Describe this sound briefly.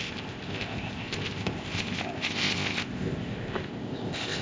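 Steady outdoor background noise, a low rumble and hiss, with scattered faint clicks and crackles.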